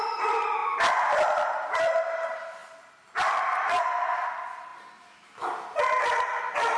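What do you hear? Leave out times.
Dogs barking and yipping over and over during rough play, each bark ringing on in a hard-walled room.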